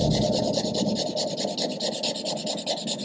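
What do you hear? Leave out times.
Marker nib rubbing across paper in quick, even back-and-forth shading strokes.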